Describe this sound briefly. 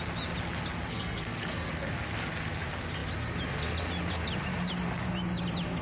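A Ram 1500 pickup's engine running as the truck pulls out and drives off.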